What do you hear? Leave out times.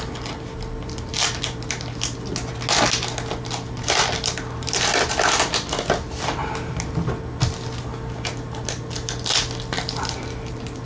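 Panini Prizm foil packs and trading cards being handled and opened: faint scattered crinkles, flicks and clicks, with a few louder rustles, over a steady low hum.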